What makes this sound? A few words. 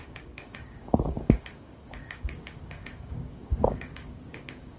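remote control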